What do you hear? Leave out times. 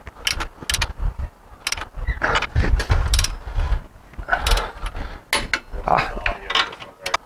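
Hand ratchet clicking in quick, uneven runs of strokes, tightening the U-bolt nuts that clamp a front leaf spring to the axle.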